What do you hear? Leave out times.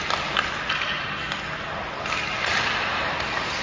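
Hockey skate blades carving and scraping the ice in swelling strokes, with sharp taps of a stick blade handling the puck.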